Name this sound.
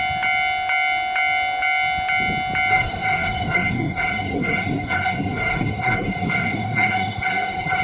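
freight train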